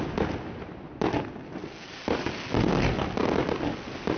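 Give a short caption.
Fireworks display recorded in the open: a dense, rapid run of aerial shell bursts and crackling, almost without pause.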